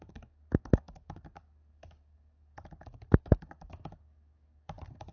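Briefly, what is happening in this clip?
Typing on a computer keyboard: quick runs of keystrokes in four bursts with short pauses between, a few heavier key strikes standing out.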